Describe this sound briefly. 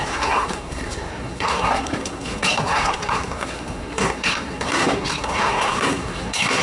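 A perforated steel ladle stirring cluster figs in water in a clay pot, clinking and scraping irregularly against the pot's sides as the liquid swishes.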